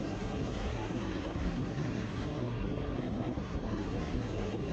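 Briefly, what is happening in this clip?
Wind buffeting the camera's microphone and tyre noise while riding a Talaria Sting R electric dirt bike at speed, a steady roar with a faint high whine from the electric motor.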